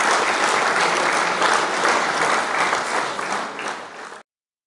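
Crowd applauding, a dense patter of many hands clapping that dies away and cuts off abruptly about four seconds in.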